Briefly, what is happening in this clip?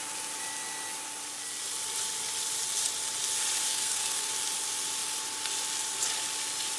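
Diced onions sizzling in oil in a nonstick frying pan while they brown, stirred now and then with a spatula with a few light scrapes and clicks.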